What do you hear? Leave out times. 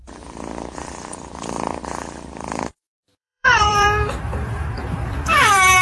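Cats meowing.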